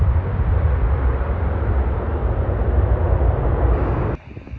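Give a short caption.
Jet airliner's engines on the runway, a dense rushing noise with a deep low rumble that grows steadily louder.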